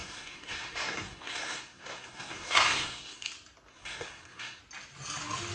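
Rustling of a cereal box's plastic inner bag and cereal pouring into bowls, as a string of short crinkles and pours, the loudest about two and a half seconds in. Near the end a dog starts a faint whine.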